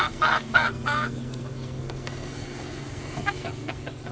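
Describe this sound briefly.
Chickens calling loudly: one drawn-out call.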